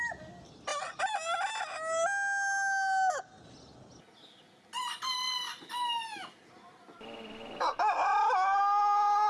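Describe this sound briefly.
Roosters crowing one after another, four crows from different birds.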